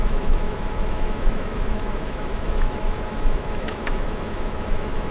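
Computer mouse clicking at irregular intervals, about a dozen short, faint clicks, as vertices are selected and dragged. Under it runs a steady microphone hiss and low hum.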